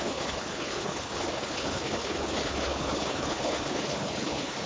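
Steady static hiss with a low hum from a police radio scanner's speaker between voice transmissions.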